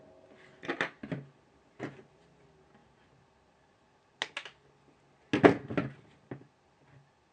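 Small flush cutters snipping through a coaxial cable's inner jacket, mixed with clicks from the cutters and the F connector being handled. Sharp snaps come about a second in, again around four and a half seconds, and loudest in a quick cluster just before six seconds.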